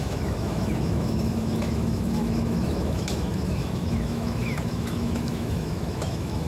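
Outdoor ambience among trees: a steady, fast-pulsing high insect call over a low rumble, with a low hum that comes and goes and a few faint clicks and short chirps.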